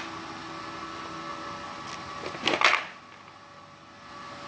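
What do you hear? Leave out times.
Electric arc from a MultiPro TIG 200A-SA inverter welder set to about 83 amps, TIG welding thick steel.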